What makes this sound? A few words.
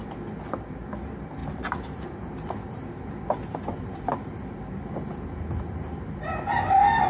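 animal call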